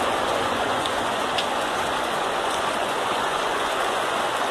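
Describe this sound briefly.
Steady rain falling on wet dirt ground and puddles, a constant even hiss.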